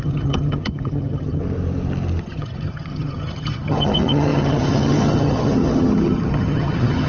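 Four-stroke personal watercraft engine idling low, then opened up about three and a half seconds in: the engine note rises and gets louder, with a rushing hiss of water and spray as the craft accelerates. A sharp click about half a second in, and three short high beeps as it speeds up.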